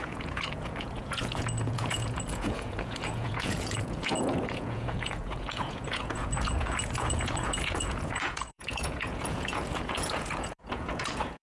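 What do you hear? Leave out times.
Close-up hand-eating sounds: fingers squishing and mixing rice with green chicken masala on a plate, with many short metallic clicks from the eater's rings and chain bracelets.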